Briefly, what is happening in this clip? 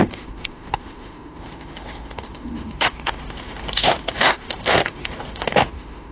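2008 Leaf Rookies and Stars football cards being handled and flicked through by hand.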